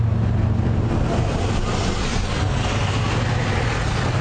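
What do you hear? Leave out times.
Road traffic at an intersection: car engines running close by with a steady low hum, and vehicles passing.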